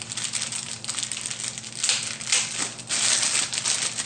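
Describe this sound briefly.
Clear plastic wrapping crinkling and rustling in irregular crackles as it is pulled and peeled off a TV stand leg.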